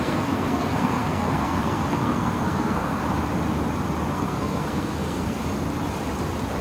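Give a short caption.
Steady outdoor background noise.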